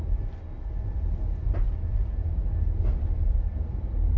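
Wolmi Sea Train monorail car running along its elevated track, heard from inside the cabin as a steady low rumble.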